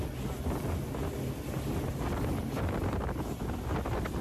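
Heavy wind buffeting the microphone on a fast-moving passenger speedboat, over the boat's running engine and the rush of its wake.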